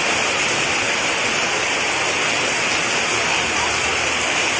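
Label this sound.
rain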